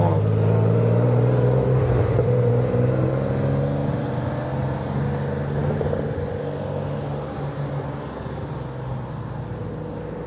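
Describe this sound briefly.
Car engine and exhaust running at low, steady revs while driving slowly.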